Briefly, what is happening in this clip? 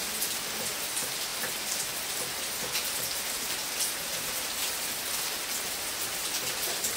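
Steady light rain falling, a soft even hiss with scattered drop ticks.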